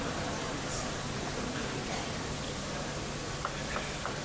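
Steady hubbub of an arena crowd. About three and a half seconds in come a few sharp clicks of a table tennis ball, about a third of a second apart.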